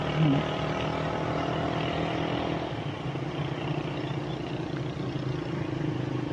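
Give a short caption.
Motorcycle engine idling steadily while the bike stands still.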